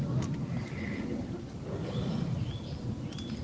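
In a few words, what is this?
rumble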